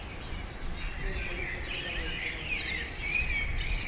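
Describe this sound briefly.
Small birds chirping and twittering continuously, many overlapping quick calls, over a low outdoor rumble.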